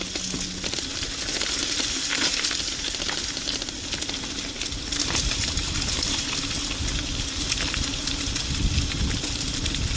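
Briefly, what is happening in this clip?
Mountain bike tyres rolling over a gritty forest road, making a steady crackling hiss.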